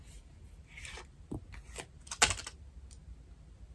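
A few soft clicks and rustles of small objects being handled and picked up, the loudest a pair of clicks about two and a half seconds in.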